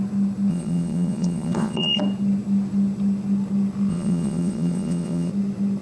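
Micropipette puller running its melt test: a low electrical hum that pulses about five times a second while the heater is powered up. About one and a half seconds in there is a click and a short high beep from the machine.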